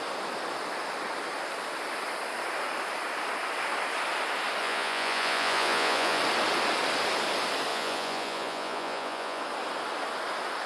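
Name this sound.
ocean waves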